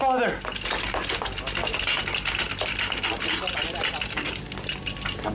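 Wheeled hospital stretcher clattering along with hurried footsteps, a dense run of rattles and clicks. A brief cry falls steeply in pitch about half a second in.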